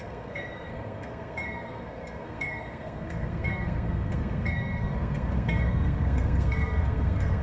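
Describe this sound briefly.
BNSF GE AC4400CW diesel locomotive pulling a train away from a stop.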